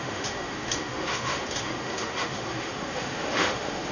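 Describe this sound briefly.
Handheld gas torch hissing steadily as it heats solder joints on a brass tracker bar.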